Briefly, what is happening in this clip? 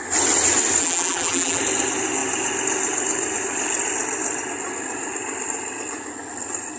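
GEK-class diesel-electric locomotive No. 4005 running past at close range with its engine and wheels sounding.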